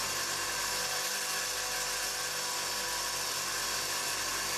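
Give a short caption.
A motor-driven polishing tool running steadily, buffing the steel parts of a Swiss Army knife.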